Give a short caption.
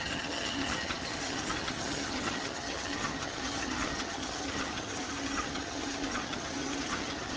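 A.B. Dick 360 single-colour sheet-fed offset press running, a steady mechanical clatter with a regular ticking as it cycles through sheets.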